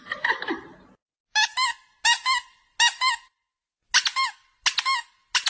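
Short, high, identical squeaks in pairs, like a squeezed rubber toy, about six pairs with short gaps between them, each pair as a finger presses a white cat's head.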